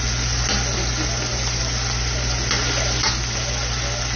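Salmon fillets frying in olive oil and lemon juice in a stainless steel skillet, a steady sizzle, with a metal spoon clinking against the pan three times.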